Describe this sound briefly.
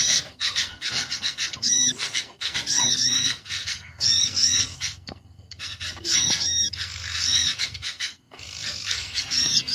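A bird-lure recording of small garden birds calling in a dense mix: olive-backed sunbird, bar-winged prinia (ciblek gunung) and sooty-headed bulbul (kutilang) in a busy, excited chatter. It is made up of rapid, high-pitched arched chirps repeated in quick runs.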